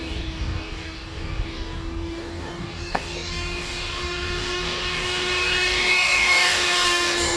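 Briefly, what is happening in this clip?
Motor of a radio-controlled model of three jets flown as one rigid formation, droning at a steady pitch overhead.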